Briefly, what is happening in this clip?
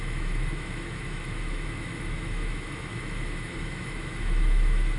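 Steady flight-deck noise of a Gulfstream G550 in flight: a rush of airflow over the cockpit and the hum of its twin Rolls-Royce BR710 turbofans, with a low rumble and a thin steady whine.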